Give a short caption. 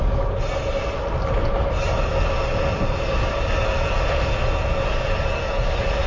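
Wind rushing over the microphone of a camera mounted on a moving road bike.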